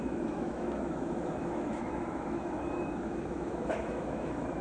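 Steady jet noise from a Boeing 747-8's four GEnx turbofan engines as the jumbo rolls along the runway after touchdown.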